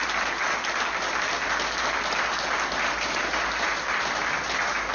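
A roomful of people applauding: dense, steady hand clapping.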